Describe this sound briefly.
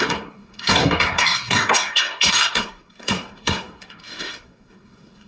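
Metal clinking and rattling of muzzleloader loading gear, a rod and tools handled at the bench.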